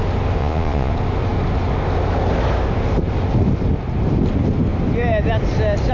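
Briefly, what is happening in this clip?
Steady running noise of a moving road vehicle, with wind buffeting the microphone.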